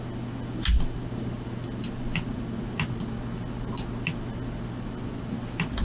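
Computer mouse clicking: about a dozen short, scattered clicks at an irregular pace, the loudest about half a second in, over a faint steady low hum.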